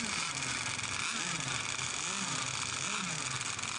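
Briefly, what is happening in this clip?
Small engines of radio-controlled model racing boats running on their stands, with a steady drone and brief rises and falls in pitch now and then.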